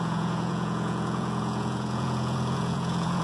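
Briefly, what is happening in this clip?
Truck engine idling steadily, its exhaust let out through a long flexible corrugated hose clamped to the tailpipe and run up over the cab roof as a homemade exhaust stack.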